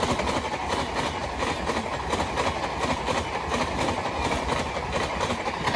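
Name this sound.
train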